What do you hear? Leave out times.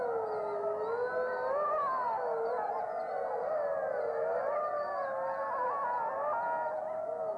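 A wolf pack howling in chorus: many voices overlap, each sliding up and down in pitch.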